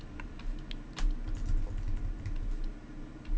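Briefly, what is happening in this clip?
A few faint, irregular clicks of computer keys and mouse buttons while working at a computer.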